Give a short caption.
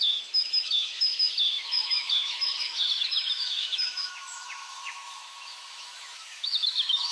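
Songbirds singing.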